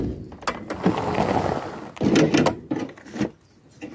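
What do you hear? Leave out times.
Irregular rustling and small knocks and clicks of hands taking mail out of a wall-mounted mailbox: paper rustling, with a sharper click now and then.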